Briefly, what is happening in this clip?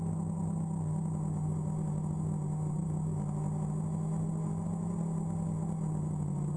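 DJI Phantom quadcopter's motors and propellers droning steadily, heard from the camera mounted on the drone itself.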